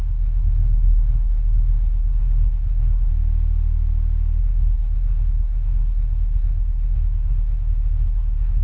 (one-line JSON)
{"title": "Poznan, at the office - fan", "date": "2012-07-27 19:53:00", "description": "a fan in my office makes a beautiful, rich, standing wave. recorder was placed on the side of the fan.", "latitude": "52.41", "longitude": "16.91", "altitude": "76", "timezone": "Europe/Warsaw"}